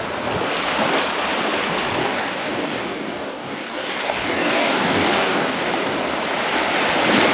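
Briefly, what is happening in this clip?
Surf breaking and washing up the beach, swelling and fading in several surges, with some wind noise on the microphone.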